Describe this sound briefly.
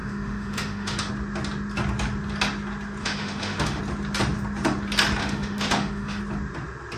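Plastic wire-harness connectors being pressed and pulled off a washing machine's control board.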